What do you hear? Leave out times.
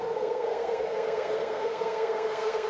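Nine-car BART train pulling into an underground station: a steady whine builds as it approaches and the cars rush past.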